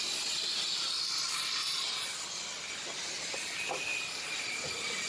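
Radio-controlled model racing trucks running around the track, their motors making a high-pitched whine that swells and fades as they pass.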